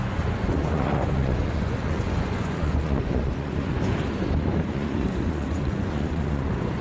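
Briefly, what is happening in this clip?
A motorcycle's engine running steadily while riding in traffic, under wind rush on the microphone and the noise of the road and other vehicles.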